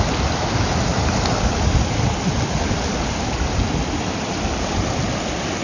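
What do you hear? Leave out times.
Steady rushing of a small mountain river running over rocks.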